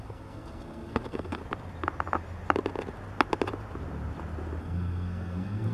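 A scatter of small sharp clicks and taps, then the low steady hum of a motor vehicle's engine growing louder over the last second or so.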